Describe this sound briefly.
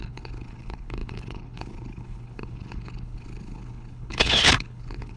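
A domestic cat purring steadily and close.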